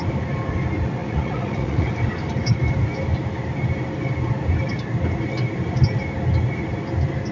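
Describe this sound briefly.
Steady rumble of a heavy truck under way, its diesel engine and road noise heard from the cab.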